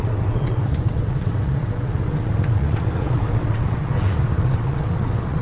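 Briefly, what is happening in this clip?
Oil sizzling in a deep fryer around battered pieces, over a steady low rumble.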